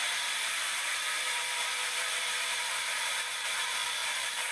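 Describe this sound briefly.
Band sawmill cutting a teak log: the blade and carriage machinery run with a steady, high-pitched mechanical noise throughout.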